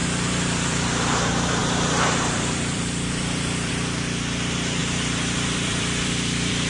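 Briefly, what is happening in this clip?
Pressure washer running steadily, its water jet hissing as it blasts grime off a pickup's sheet-metal hood, over the steady hum of the washer's motor and pump. The hiss rises and falls in tone as the wand sweeps across the hood.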